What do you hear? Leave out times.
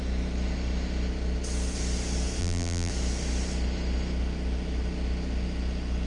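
Air-fed paint spray gun hissing as clear coat is sprayed.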